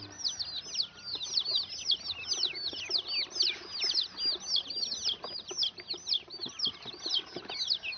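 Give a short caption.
A group of baby chicks and ducklings peeping constantly.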